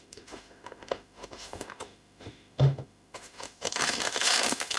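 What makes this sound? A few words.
card pack wrapper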